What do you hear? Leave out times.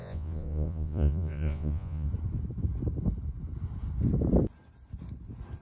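Outdoor ambience: low rumbling noise, like wind on the microphone, with indistinct voices, changing abruptly at a few cuts.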